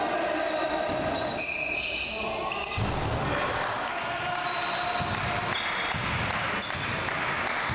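Basketball game in a sports hall: the ball bouncing on the court, short high sneaker squeaks, and players and spectators calling out.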